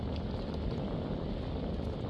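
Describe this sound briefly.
Wind buffeting the microphone: a steady low rumbling noise that flickers irregularly in the lows.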